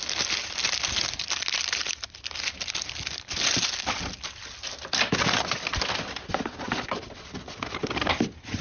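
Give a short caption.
Crumpled kraft packing paper and plastic bags rustling and crinkling as parts are lifted out of a cardboard shipping box. The rustling comes in long stretches broken by short pauses.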